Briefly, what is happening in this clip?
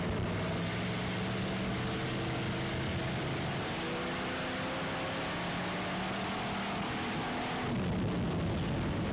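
Dirt-track stock car engine heard from inside the car, loud, its pitch rising and falling as it is driven around the track, over heavy wind and track noise.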